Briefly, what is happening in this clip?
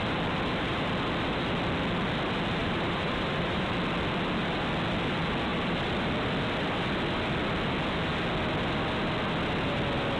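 Radio-controlled model airplane in flight heard through its onboard camera's microphone.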